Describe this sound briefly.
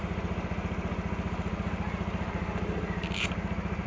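Honda scooter's single-cylinder engine idling steadily while parked.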